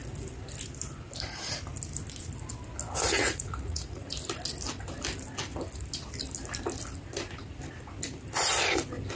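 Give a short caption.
Fingers squishing and mixing soft khichdi rice with curry on a metal plate, with wet chewing and mouth sounds.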